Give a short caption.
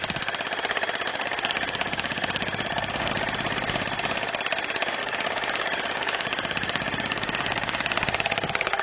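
Electric 120-volt jackhammer hammering continuously into a concrete footing, breaking it up around an old steel post.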